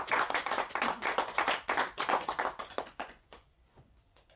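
A small audience applauding. The clapping thins out and stops about three and a half seconds in.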